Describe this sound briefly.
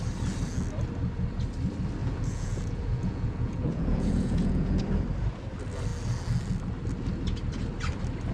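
Boat engine running steadily at low revs, a low hum under wind buffeting the microphone. A few short, high hissing bursts come and go on top of it.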